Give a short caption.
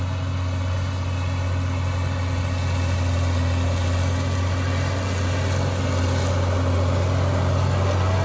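Tractor diesel engine running at steady speed, a constant low drone.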